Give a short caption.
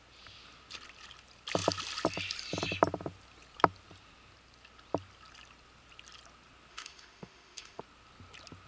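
Water splashing in a shallow stream.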